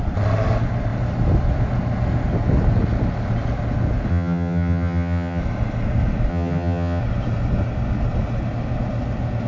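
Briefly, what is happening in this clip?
Bizon Z056 combine harvester's diesel engine and threshing gear running steadily under load while cutting grain.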